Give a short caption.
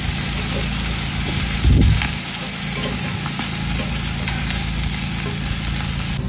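Chicken wings sizzling on the grate over hot charcoal as they are moved with tongs.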